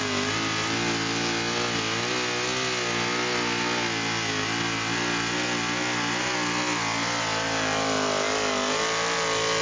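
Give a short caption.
Hot rod pulling tractor's engine at full throttle on a pull.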